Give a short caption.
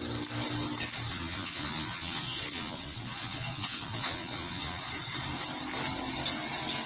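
Egg frying in a flat stone pan on a gas cooker.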